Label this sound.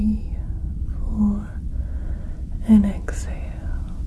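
ship ambience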